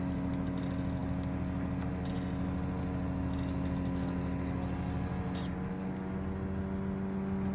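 Fishing boat's engine running steadily at a constant speed, an even hum with a brief click about five and a half seconds in.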